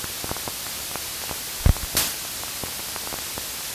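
Steady hiss of a noisy audio recording with scattered faint clicks, a single sharp low thump about two seconds in and a short burst of hiss just after it.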